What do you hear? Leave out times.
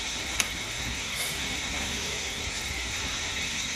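Street traffic: a steady hum of engines.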